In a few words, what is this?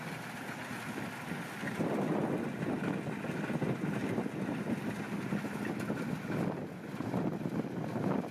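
road reclaimer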